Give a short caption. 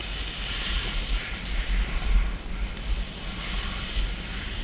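Snowboard sliding and carving over snow, a hiss that swells and fades several times, with wind rumbling on a helmet-mounted action camera.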